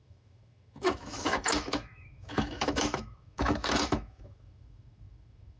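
Hard plastic pop-up doors of a Sesame Street pop-up school bus toy pushed shut one after another: three rounds of plastic clatter, each with a sharp snap as a door latches down.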